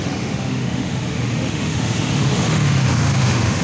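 Low rumble of a road vehicle going by, swelling to its loudest about three seconds in.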